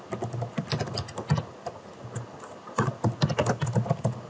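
Computer keyboard keys clicking in typing: a run of keystrokes over the first second and a half, a short pause, then another quick run about three seconds in.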